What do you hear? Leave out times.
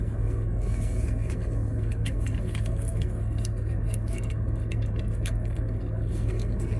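Many small crackles and ticks of a foil-lidded dipping-sauce cup being handled and its lid peeled back, over a steady low hum inside the car.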